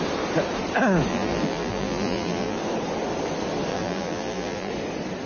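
Sea waves breaking and washing over shoreline rocks, a steady rushing surf. About half a second in, a brief sound like a voice drops sharply in pitch.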